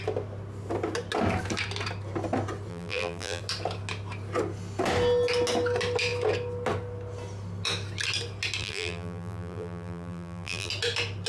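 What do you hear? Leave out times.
Metal spoon clinking and scraping against a glass jar and a stainless steel pan as mayonnaise-style dressing is spooned out, with scattered clatter of kitchen utensils.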